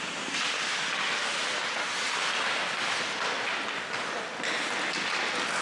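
Ice hockey play: a steady hiss of skate blades on the ice, broken by sharp clacks of sticks and puck.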